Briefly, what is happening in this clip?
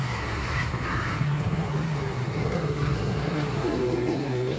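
A pack of dirt modified race cars racing on a dirt oval, their engines rising and falling in pitch as they throttle through the turns.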